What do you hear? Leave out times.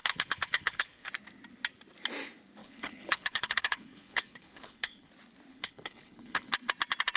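Trewhella monkey grubber, a lever-operated hand winch, being worked.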